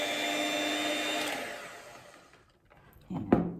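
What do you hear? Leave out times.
Electric hand mixer running steadily with a high whine as it beats a margarine-and-milk filling in a glass bowl.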